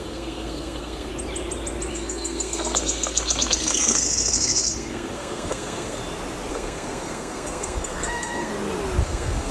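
Wood warbler singing: a run of high ticking notes that speed up and grow louder, running into a fast shivering trill that stops sharply about four and a half seconds in. A few faint ticks follow later.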